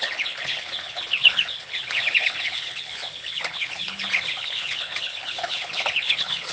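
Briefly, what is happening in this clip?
A flock of young Muscovy ducks peeping constantly, many short high calls overlapping, with scattered sharp clicks and taps.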